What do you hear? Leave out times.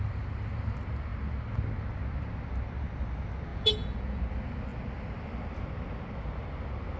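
2021 Honda HR-V Sport AWD being driven: a steady low rumble of engine and road noise that holds level throughout.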